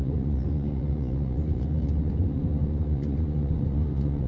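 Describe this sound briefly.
Cabin noise of an Airbus A320neo on final approach just before touchdown, heard from a seat over the wing: a steady low rumble of engines and airflow with a faint steady hum above it.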